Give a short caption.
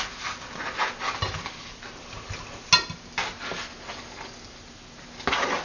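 Takeout food being plated by hand: a metal spatula scrapes and taps against a paper takeout tray as loaded tots are slid onto a plate.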